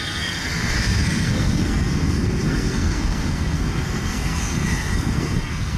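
Road traffic on a bridge: motorcycles and a car passing, heard as a steady low rumble that grows louder about a second into the clip.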